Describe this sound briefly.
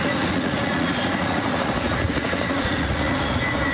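BNSF freight train passing close by.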